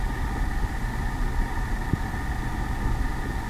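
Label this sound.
motor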